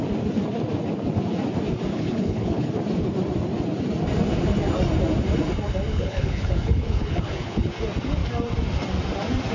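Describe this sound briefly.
Bernina Railway train running, heard from a coach window: continuous rumble of wheels on rail.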